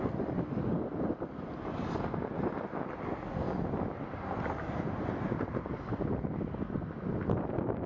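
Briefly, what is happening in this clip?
Wind buffeting the microphone, with a freight train of tank cars rolling past underneath.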